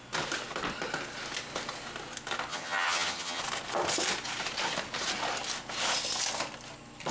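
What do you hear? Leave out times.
Frozen TV dinner's cardboard box and plastic tray being handled and opened by hand: irregular crackling and rustling with sharp snaps.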